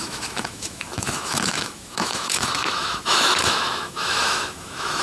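Handling noise close to the camera: a quick series of knocks and clicks as the camera is propped against the desk, then a few bouts of rustling and crinkling about halfway through.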